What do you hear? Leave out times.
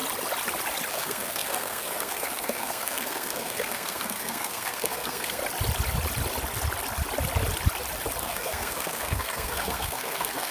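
A small spring-fed creek trickling and gurgling steadily over rocks.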